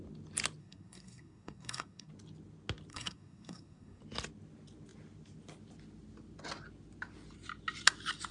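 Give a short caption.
Irregular sharp clicks and soft taps as coloured heart-shaped pieces are popped out of a plastic mould tray and dropped into a plastic basin of foam beads and glitter.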